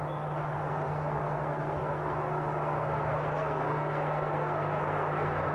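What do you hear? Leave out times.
Diesel locomotive hauling a container freight train, approaching from a distance: a steady low engine hum and rumble grow gradually louder as it nears, with faint bird chirps early on.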